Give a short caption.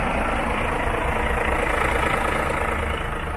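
Volvo FH4 460's 13-litre six-cylinder diesel idling steadily.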